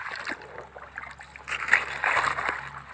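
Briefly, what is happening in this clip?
Shallow stream water splashing and sloshing unevenly, with many short splashes and knocks as it swells and fades. A faint steady low hum runs underneath through most of it.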